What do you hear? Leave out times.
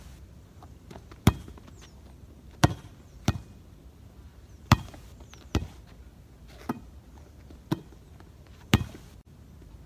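A volleyball being passed back and forth between two players.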